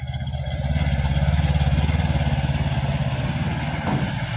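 Engines of a mini goods truck and a pickup driving past close by, a low throbbing run that grows to its loudest about one and a half seconds in and then eases off slightly.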